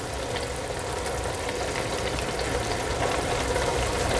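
Thickened fish curry masala sizzling and crackling softly and steadily in a stainless steel pan just taken off the heat, growing slightly louder over the few seconds.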